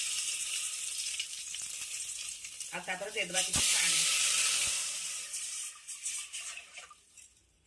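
Cumin seeds and bay leaves sizzling in hot ghee in a metal pot. About three and a half seconds in, water is poured in after a sharp knock, and the sizzle swells into a loud hiss that dies away over the next few seconds.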